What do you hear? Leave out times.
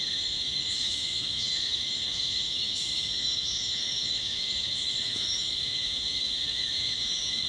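Dusk chorus of tropical forest insects: a dense, steady high-pitched buzz that never lets up, with a fainter steady tone beneath it and short, higher chirps repeating over the top.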